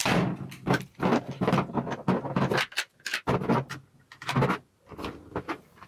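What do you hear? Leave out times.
Handling noise from a RONI polymer carbine conversion kit and an airsoft pistol being fitted together by hand: an irregular string of short plastic-and-metal clicks, knocks and rattles.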